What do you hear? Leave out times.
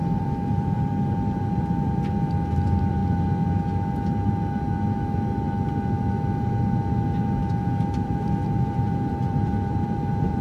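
Airliner cabin noise at cruise altitude: a steady low rumble with a constant high-pitched tone above it, unchanging throughout.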